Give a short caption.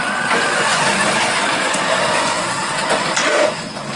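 Vintage Tamiya Celica Gr.B radio-controlled car driving on grass, its battery-powered electric motor and drivetrain whining, with the pitch rising and falling as the throttle changes.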